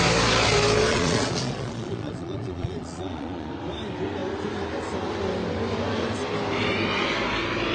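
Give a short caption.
A pack of Limited Late Model stock cars racing around a short oval, their V8 engines running hard with rising and falling pitch as cars go through the turns.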